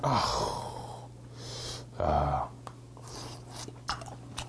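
Cooked red snow crab legs being snapped off by hand and the meat sucked out of the shell, with breathy mouth sounds from the eater. Two short noisy bursts come just after the start and about two seconds in, with a few faint clicks near the end.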